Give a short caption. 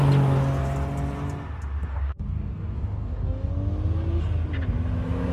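Performance cars accelerating hard past one after another, engines revving up and shifting.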